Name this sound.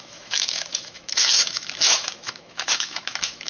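foil wrapper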